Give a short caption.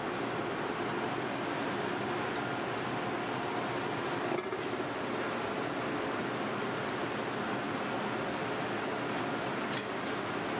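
Steady whirring noise with faint humming tones through it, broken now and then by a few light clicks or clatters, as of kitchen machinery.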